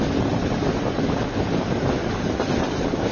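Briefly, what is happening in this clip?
Bo-type passenger coach running along the line: steady rumble of wheels on rail with rushing air.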